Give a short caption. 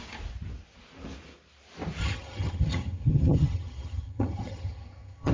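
An interior wooden door being handled: a series of irregular thumps and knocks.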